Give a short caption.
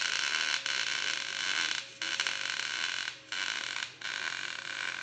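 A MIG welding arc burning on steel, in short runs.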